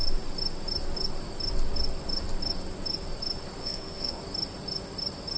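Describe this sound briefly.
Insects chirping.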